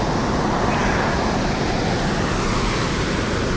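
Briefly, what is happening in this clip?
Steady rush of water pouring through the dam's spillway gates.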